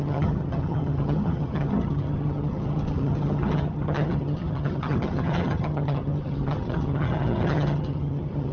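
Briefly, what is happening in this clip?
Hydraulic excavator's diesel engine running steadily under load, with repeated knocks and scrapes as the steel bucket digs into sand and rocks.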